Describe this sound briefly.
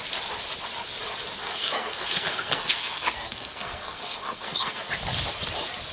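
Several Spanish Mastiffs play-fighting: scuffling, panting and short dog noises.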